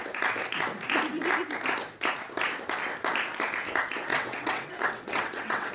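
Audience applauding: many hands clapping, with individual claps standing out close by.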